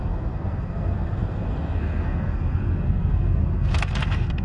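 Steady low rumble of road and engine noise inside a car's cabin. There is a sharp click at the start and a quick run of clicks and rustles about four seconds in.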